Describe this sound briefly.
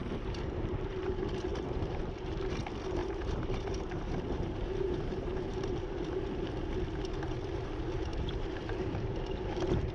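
Mountain bike rolling down a dirt trail: steady wind rushing over the microphone and tyre rumble, with frequent small clicks and rattles from the bike and gravel.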